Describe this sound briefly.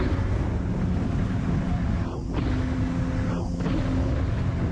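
Sport motorcycle riding at freeway speed, its engine note shifting up and down under wind rush on the helmet-mounted microphone.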